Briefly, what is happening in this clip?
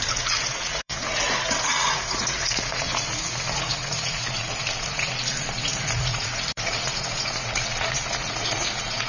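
Masala-coated pomfret slices shallow-frying in hot oil: a steady sizzle with scattered small crackles and pops.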